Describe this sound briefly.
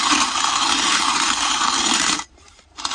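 Hand-cranked coffee grinder with a wooden box and metal hopper grinding whole coffee beans, in stretches. Two shorter, quieter spells come first.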